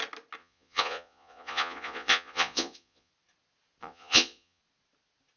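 Mini pool table balls clacking against each other and the cushions in a quick run of clicks over the first three seconds. About four seconds in comes a single sharp knock as the cue strikes the cue ball.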